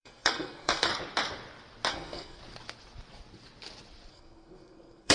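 A series of about six sharp bangs, each with a short ringing tail, spaced irregularly over several seconds, then a much louder bang near the end.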